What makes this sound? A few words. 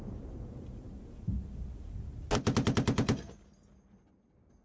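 machine gun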